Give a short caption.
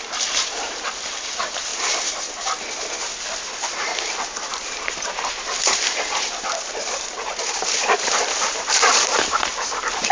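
A dog panting.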